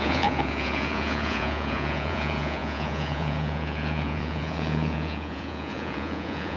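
A steady, low engine drone over a broad hiss. It eases a little about five seconds in.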